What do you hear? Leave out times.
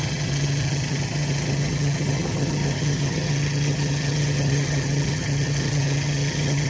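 ATV engine running at a steady, unchanging note while being ridden.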